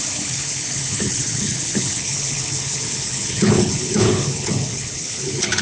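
Steel upper cutting die being lowered by hand over its guide pillars onto the lower die: metal knocking and scraping about four seconds in, then a few sharp metallic clinks near the end, over a steady background hiss and low hum.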